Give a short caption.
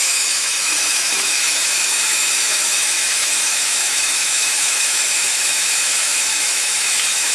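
Kitchen tap running steadily, filling a 2-litre plastic soda bottle with water.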